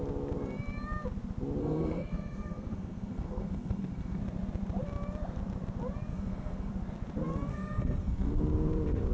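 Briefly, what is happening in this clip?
Recorded cat meows played through computer speakers, one meow after another with short gaps.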